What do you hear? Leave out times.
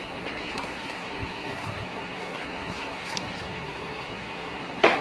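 Water sloshing and splashing in a plastic basin as hands rinse aquarium ornaments and plants, with small scattered clicks.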